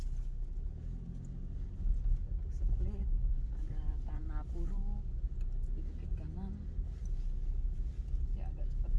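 Low, steady rumble of a car driving slowly over a rough, rutted dirt and gravel track, heard from inside the cabin, with faint voices at times.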